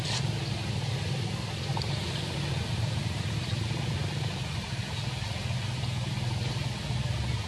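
A steady low rumble with a faint hiss above it.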